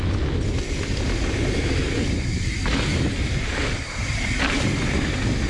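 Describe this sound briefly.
Steady rumble of wind buffeting the camera microphone, mixed with tyre and trail noise from a mountain bike descending a dirt downhill trail at speed. A few brief knocks come from bumps along the way.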